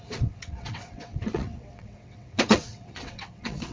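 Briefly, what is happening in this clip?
Scattered clicks and knocks of a homemade PVC-pipe rubber-band toy gun being handled while a rubber band is hooked on as ammunition.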